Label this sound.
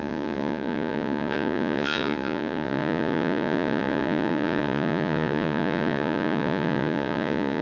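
drilling rig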